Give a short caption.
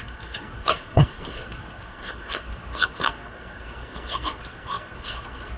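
Paper being handled.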